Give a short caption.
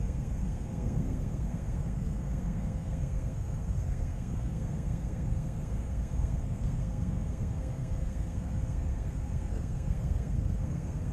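Steady low rumble and hiss of background noise on a stationary onboard camera's microphone, with faint steady hums and no distinct event.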